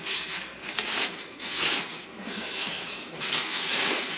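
Clear plastic packaging bag crinkling and rustling in irregular bursts as it is handled and pulled off a metal stove frame.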